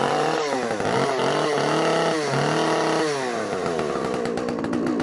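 A Tondu 45 two-stroke chainsaw (believed to be a rebadged Alpina Pro 45) running erratically just after starting, its engine speed surging up and down several times before settling lower. It fires but is not running right.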